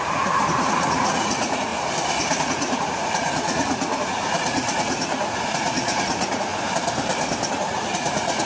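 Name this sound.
train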